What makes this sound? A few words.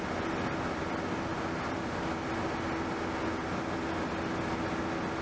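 diesel locomotive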